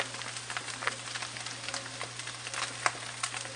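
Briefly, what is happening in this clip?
Ground beef sizzling as it fries in a skillet: a steady hiss with irregular crackles and pops.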